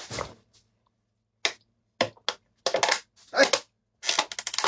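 A person drinking from a plastic bottle: a series of short gulps and mouth clicks, with a quick run of clicks near the end.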